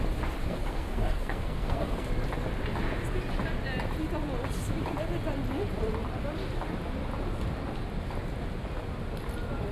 London Heathrow airport, Terminal 5, waiting for departure, walking around
(Sony D50, OKM2)